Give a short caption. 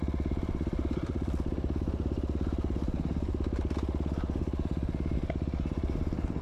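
Dirt bike's single-cylinder four-stroke engine running steadily as the bike rides along a dirt trail.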